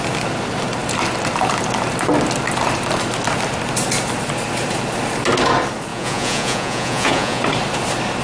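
A metal spoon clinking and scraping on cookware as thick gravy is poured over chicken and spread in a ceramic casserole dish. There are scattered light clinks, one louder clank about five and a half seconds in, and several quick taps near the end.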